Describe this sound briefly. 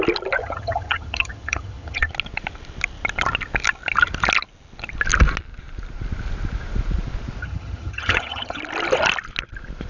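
Sea water sloshing and splashing around a camera held at the waterline as it dips in and out of the surface, with several loud splashes.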